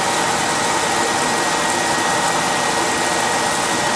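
Steady mechanical hum with a faint high whine, unchanging throughout.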